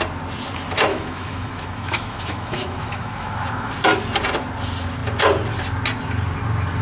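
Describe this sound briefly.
Scattered sharp clicks and light knocks from the tractor's choke control and cable being worked in and out to test the new adjustment, over a steady low hum.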